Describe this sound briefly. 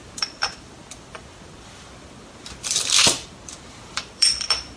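Scattered light clicks and taps of hardened candy-coated strawberries on toothpicks being picked up and set into a ceramic bowl, a couple of them bright clinks with a short ring, with two brief rustles of handling.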